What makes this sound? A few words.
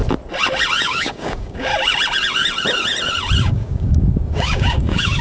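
fishing reel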